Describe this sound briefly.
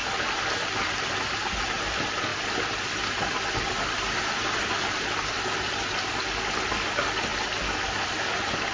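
Breaded chicken deep-frying in a pot of hot oil.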